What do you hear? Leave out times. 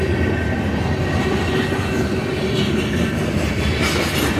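Freight cars of a long BNSF manifest train rolling past: a steady rumble of steel wheels on the rails with repeated clicks as wheels cross rail joints.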